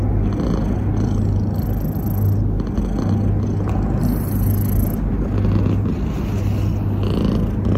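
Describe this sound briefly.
Tabby cat purring close up.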